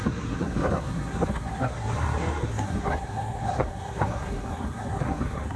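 Low engine rumble and wind on the microphone from riding along a road in a small motor vehicle, with scattered knocks and rattles and a faint steady tone from about one and a half seconds in until about four and a half seconds in.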